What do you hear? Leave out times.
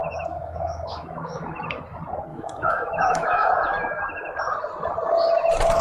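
Garden birds calling and chirping: many short, high chirps from several birds over a steady lower chatter.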